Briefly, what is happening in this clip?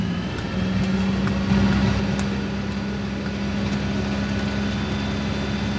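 Sailing yacht's inboard diesel engine running under way while manoeuvring.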